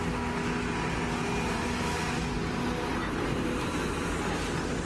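Volvo EC480DL excavator's diesel engine running steadily under load, with a constant whine from its hydraulics, while it digs and swings a bucket of earth.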